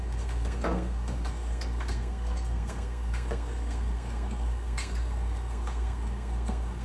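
Electrical wire for a mini-split air conditioner being handled and fed through a hole in the wall: scattered light clicks and taps, two of them sharper, about a second in and about five seconds in, over a steady low hum.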